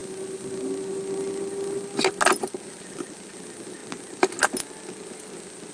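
Sharp metallic clicks and clinks in two short clusters about two seconds apart, as a soldering iron is set down and picked up again; a faint steady hum runs underneath.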